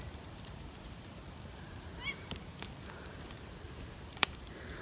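A single short owl call about two seconds in, rising then falling in pitch, faint over near quiet. A few sharp pops from a wood fire, the loudest near the end.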